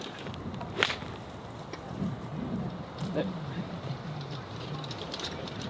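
A golf wedge striking the ball on a low, three-quarter pitch shot: one crisp click about a second in.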